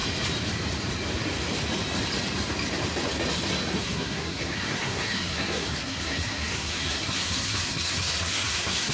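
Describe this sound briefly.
Freight train's covered hopper and tank cars rolling past close by: a steady rumble with wheels clacking over rail joints in a quick, uneven patter, and a faint high-pitched wheel squeal now and then.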